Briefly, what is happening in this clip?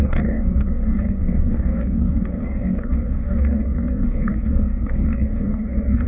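Steady low rumble of riding noise on a bicycle-mounted camera's microphone: wind and road noise while cycling.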